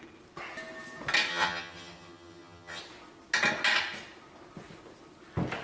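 Metal clinks and scrapes of an open-end wrench on an oxygen (lambda) sensor as it is screwed into a turbo downpipe, in four or five short bursts with a ringing metallic tone, loudest about one and three and a half seconds in.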